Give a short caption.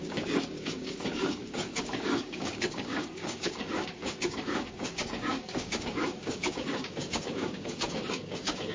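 Old Ruston Hornsby single-cylinder horizontal diesel engine running, with rapid regular exhaust beats and clatter.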